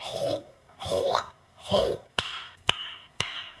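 A man coughs three times, each cough lasting about half a second. Three sharp clicks follow, about half a second apart.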